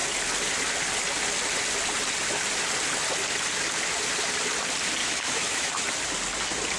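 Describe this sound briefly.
Small creek running with a steady, even rush of water.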